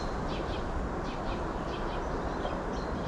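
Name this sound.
outdoor ambience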